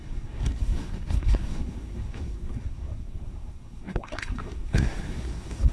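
Water splashing and dripping as a small smallmouth bass is lowered by hand into the water beside a kayak and released. There is a brief cluster of splashes about four seconds in, and a single dull thump near the end.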